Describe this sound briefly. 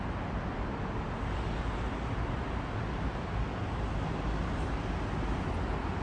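Steady hum of city road traffic heard from high above the street, an even wash of noise with a deep low rumble.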